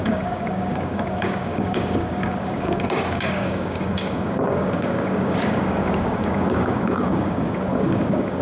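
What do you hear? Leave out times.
Scattered small clicks and taps of a precision screwdriver and fingers on the tiny screws and metal brackets inside an opened iPhone, coming at irregular intervals over a low steady hum.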